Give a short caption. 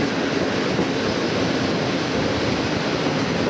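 Intercity passenger train hauled by an EP07 electric locomotive rolling slowly past into a station platform: a steady rumble of wheels on rail with clicks over the rail joints.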